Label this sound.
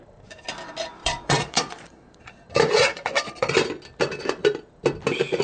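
cup lid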